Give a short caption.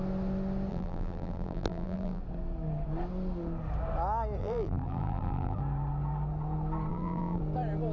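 Renault Sandero RS engine heard from inside the cabin, running hard at high revs on a race track. The pitch holds, drops and climbs again as the car brakes, shifts and accelerates out of corners, with tyres squealing through the turns.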